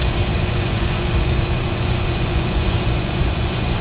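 Steady room tone: a low rumble with an even hiss over it, unchanging throughout, with no distinct event.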